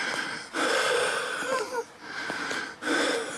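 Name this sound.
breathing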